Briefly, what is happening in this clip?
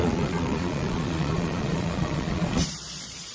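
Industrial machine running with a steady hum and scattered clunks.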